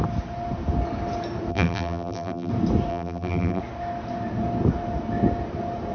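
Scattered metal clicks and knocks as a wrench works the rear axle nut of a Harley-Davidson Street Bob, over a steady hum.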